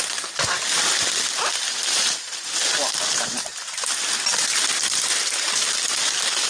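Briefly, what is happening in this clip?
Oil palm fronds being pruned: irregular cutting strikes mixed with the rustle and crackle of stiff, dry fronds being hacked and pulled away.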